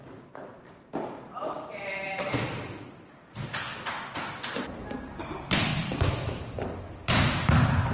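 Volleyball drill: repeated sharp thuds of the ball striking hands and arms and bouncing on the sport-court floor, the loudest near the end as a ball is dug. About one and a half seconds in comes a brief high sneaker squeak.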